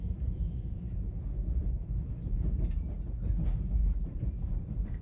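Passenger train running, heard from inside the carriage: a steady low rumble with a few light clicks scattered through it.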